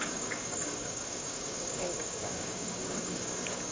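Steady hiss with a thin, high, unchanging whine, the noise floor of an old videotape recording. There are only faint traces of voices, and no distinct ball roll or pin crash stands out.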